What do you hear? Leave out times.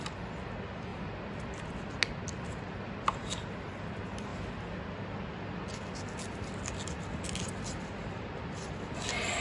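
Small knife cutting and scraping cooked oxtail meat off the bone on a plastic cutting board, with a handful of sharp clicks where the blade knocks the board, over a steady background noise.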